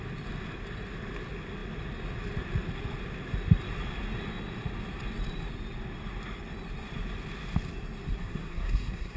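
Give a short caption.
Mountain bike rolling along a dirt forest trail: a steady low rumble of wind on the camera microphone with tyre and drivetrain noise, and a few sharp knocks as the bike goes over bumps.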